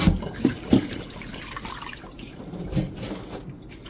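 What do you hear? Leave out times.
Kitchen tap running into a stainless steel bowl while hands swish blanched sweet potato stems in the cold rinse water.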